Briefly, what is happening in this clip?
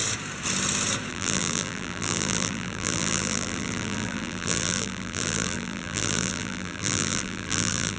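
Diesel engine of a Massey Ferguson 1102 tractor (an Eicher 3105 in MF colours) running under load while pulling a manure spreader.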